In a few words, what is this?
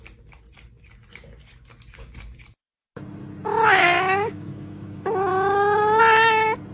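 cat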